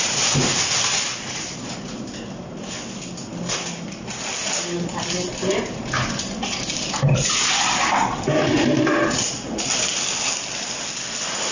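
Kitchenware being handled: a sharp knock about six and a half seconds in, then a short clatter of pots and utensils, with faint voices in the background.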